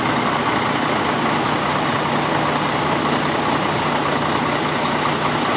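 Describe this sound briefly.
Heavy truck's diesel engine running steadily while it manoeuvres a long trailer.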